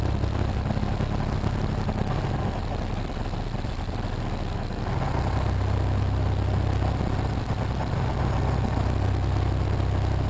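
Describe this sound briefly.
Semi truck's diesel engine droning steadily at highway speed, heard from inside the cab, with road noise beneath it. The engine note shifts slightly in pitch now and then.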